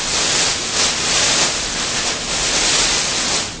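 Thin plastic shopping bags rustling and crinkling in irregular swells as an item is dug out of them.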